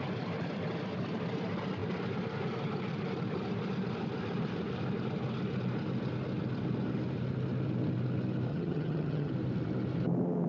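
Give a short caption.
Twin Allison V-12 piston engines of a Lockheed P-38 Lightning running steadily as the fighter taxis, with a deep drone and propeller wash.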